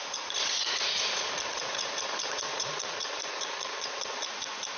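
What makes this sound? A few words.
wristwatch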